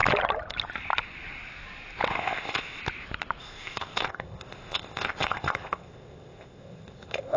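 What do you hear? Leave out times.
Water splashing and sloshing around a waterproof action camera held at the surface of a river pool, with many sharp splashes.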